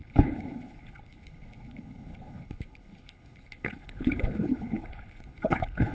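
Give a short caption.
Underwater sound heard through a camera's waterproof housing.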